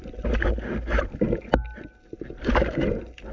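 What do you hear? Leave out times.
Water rushing and sloshing around an underwater camera as the diver moves, coming in uneven loud surges with a deep rumble.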